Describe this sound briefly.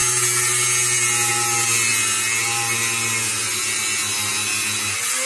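Handheld power grinder cutting into the aluminium arms of a bicycle crank spider, the metal held in a vise.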